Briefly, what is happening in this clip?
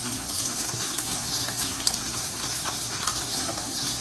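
Water trickling and splashing steadily as it pours from the spout of a cascading-jug garden fountain into the pot below.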